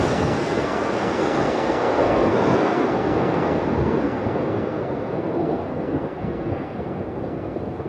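US Navy C-40A (Boeing 737-700C) turbofan jet on landing approach, the roar of its engines passing overhead and fading as it moves away. The high-pitched part of the noise dies away first, leaving a duller rumble.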